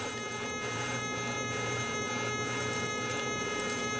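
Soft, steady breath blowing across a plastic sniping spoon of ground clay paydirt, winnowing off the lighter material, over a steady electrical hum with several thin, high, steady tones.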